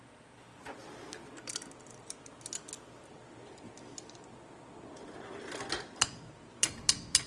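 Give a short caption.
Steel locking pliers clicking and clinking against a torch-heated hub stud as they are clamped on to turn it out: scattered light ticks.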